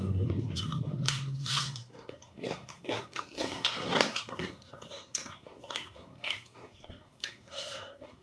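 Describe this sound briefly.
Close-miked chewing of a handful of chicken curry and rice eaten with the fingers: irregular wet smacking and mouth clicks.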